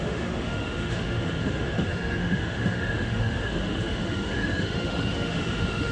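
London Overground Class 710 electric multiple unit running past on the rails: a steady low rumble of wheels and running gear, with a faint high electric whine over it.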